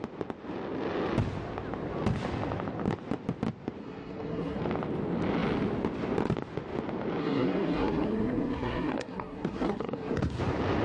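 Fireworks display: aerial shells bursting overhead in a rapid, uneven series of sharp bangs and pops, bunched in quick clusters several times over a continuous rumble.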